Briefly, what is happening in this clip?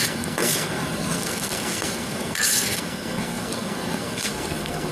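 A steel ladle stirs and scrapes a large steel wok of mushroom-and-shallot sauce simmering in oil. Irregular sharp clanks and short scrapes of metal on metal sound over a steady sizzle.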